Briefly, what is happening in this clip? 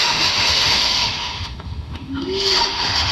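Electric drive motor and gears of a homemade 4x4 1:10 scale RC Jeep whining as it crawls through mud, the pitch rising and falling with the throttle.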